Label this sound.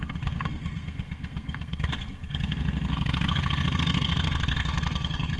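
motorcycle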